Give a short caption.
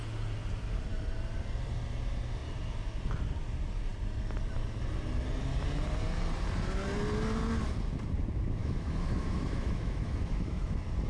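Kawasaki Ninja 1000's inline-four engine running under way, with heavy wind noise on the microphone.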